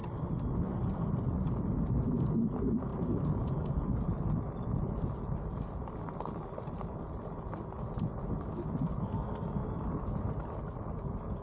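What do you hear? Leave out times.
Wind buffeting a handlebar-mounted camera and bicycle tyres rumbling over a rough road, with uneven bumps and swells.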